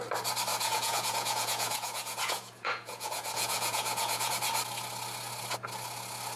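Outboard water-pump impeller housing rubbed by hand in fast back-and-forth strokes on 220-grit sandpaper wetted with cutting fluid, laid flat on a granite tile: lapping the mating face flat. A sharp knock about two and a half seconds in briefly breaks the strokes, which then go on and fade out.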